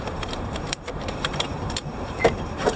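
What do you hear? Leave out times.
Miniature circuit breaker levers in a household fuse box being flipped one at a time while the right circuit is sought: a few faint scattered clicks over light handling noise.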